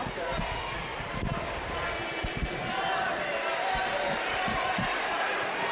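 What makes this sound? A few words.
wrestling mat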